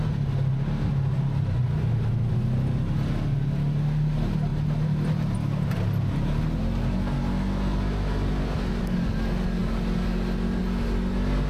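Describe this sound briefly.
Kawasaki KRX 1000 side-by-side's parallel-twin engine running steadily under way, heard from inside the open cab over wind and tyre noise.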